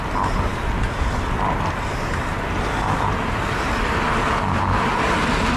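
Wind rushing over the microphone of a bicycle-mounted camera, with road noise from riding at speed on asphalt; it grows louder about four and a half seconds in.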